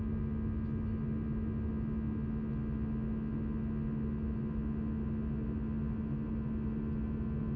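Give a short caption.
Steady cabin noise of an Airbus A320 in flight: engine drone and rushing air, with a strong low hum and several higher steady whining tones.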